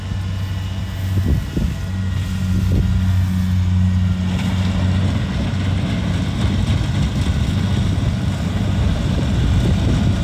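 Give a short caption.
Kubota rice combine harvester running steadily while harvesting: a low diesel engine hum under the whirr of its cutting and threshing gear, growing gradually louder.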